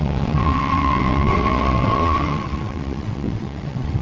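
LS V8 in a 1995 Impala SS revving under load, with a steady tire squeal from about half a second in until past two seconds, the sound of a burnout.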